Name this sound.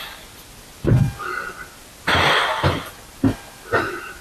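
breathing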